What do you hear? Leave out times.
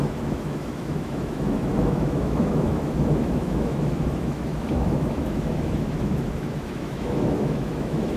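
Rolling thunder rumbling in several long swells that rise and ease, with rain falling throughout.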